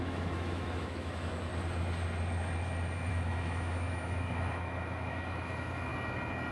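MBTA GP40-MC diesel locomotive, a turbocharged EMD 16-cylinder engine, going past at the rear of a commuter train, pushing it. The engine runs with a deep steady drone under several high steady tones and a faint high whine that slowly rises in pitch.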